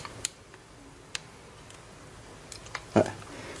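A few light, sharp clicks of hard plastic in the first second and a half as a battery adapter and a Ryobi cordless tool are handled and fitted together.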